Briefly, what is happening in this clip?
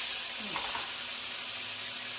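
Shrimp and garlic chive stalks sizzling in a nonstick frying pan as they are stir-fried, with a steady hiss and the metal spoon clicking and scraping against the pan now and then.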